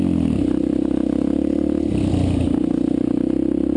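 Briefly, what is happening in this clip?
Yamaha 125 dirt bike engine running steadily under throttle on a trail ride, its pitch dropping and climbing again several times as the throttle is eased and reopened.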